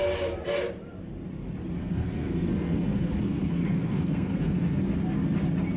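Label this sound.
steam whistle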